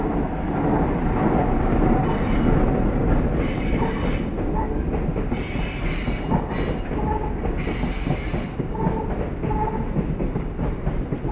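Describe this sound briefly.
EF66 electric locomotive and a long train of container wagons rolling past.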